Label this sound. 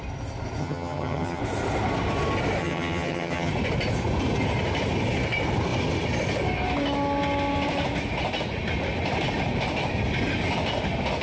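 train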